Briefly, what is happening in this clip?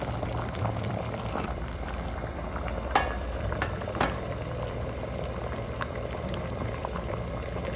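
Water at a rolling boil in an electric hot pot, bubbling steadily, with several sharp clinks of metal and china as a steamer tray and a dish are set in the pot.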